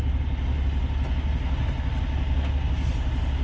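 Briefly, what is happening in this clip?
Semi truck's diesel engine running at low speed, heard from inside the cab, as a steady low rumble.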